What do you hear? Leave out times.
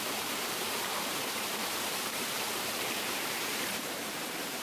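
Water rushing and splashing over rocks in a small stream cascade, a steady loud rush that changes tone abruptly a few times.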